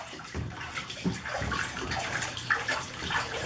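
Bath water splashing and sloshing in a tub as a baby slaps and paddles at it with his hands, in irregular bursts.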